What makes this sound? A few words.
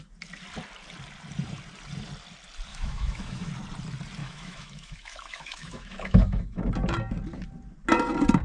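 water pouring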